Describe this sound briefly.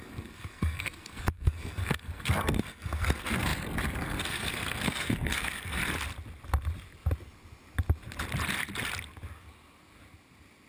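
Whitewater rapids heard from a kayak running them.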